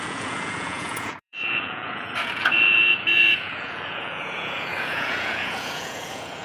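Roadside traffic noise with a vehicle horn honking: a short toot about one and a half seconds in, then two quick honks a second later.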